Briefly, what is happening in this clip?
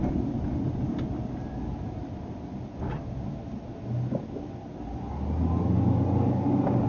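Car running along the road, heard from inside the cabin: a steady low rumble of engine and tyres that fades as the car slows toward a stop.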